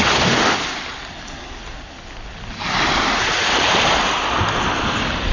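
Small waves washing up on a sandy beach: one short wash at the start, then a longer one swelling from about three seconds in.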